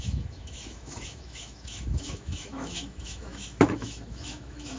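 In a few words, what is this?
ambience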